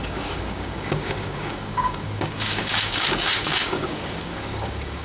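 Two single sharp clicks, a brief short beep, then about a second of rapid clicking and clattering.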